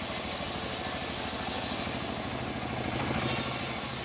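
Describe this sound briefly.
Homemade bandsaw mill running steadily while its blade rips teak planks lengthwise into boards; a high cutting hiss rises and falls several times as planks pass through the blade.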